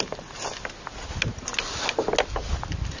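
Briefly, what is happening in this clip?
Footsteps through tall dry grass and brush: irregular crunches and swishes of stems against legs and feet.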